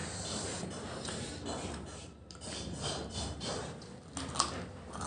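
Close-mic mukbang eating sounds: a man chewing and sucking on desi chicken on the bone by hand, with wet mouth noises, breathing and scattered crackles. Two sharp clicks come near the end.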